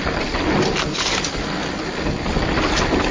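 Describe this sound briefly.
Mountain bike riding fast down a dirt trail: tyres rolling over dirt and leaves, the bike rattling and clattering over bumps, and wind buffeting the microphone.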